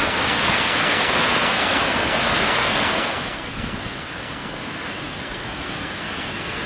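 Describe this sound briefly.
Rushing noise of heavy surf breaking and washing over rocks.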